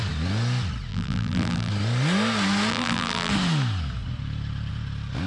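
Suzuki motorcycle engine revved while standing still: a few quick blips up and down, then a longer rev about two seconds in that sinks back to idle near four seconds. A single sharp crack comes near the end.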